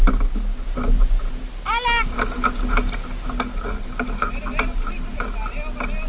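Clicks and knocks of fishing gear being handled on a kayak, a fish being unhooked and a jigging rod and reel worked, over a steady low rumble of wind on the camera microphone. About two seconds in comes one short high squeal that rises and then falls.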